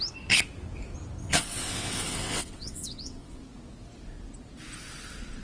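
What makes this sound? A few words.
brick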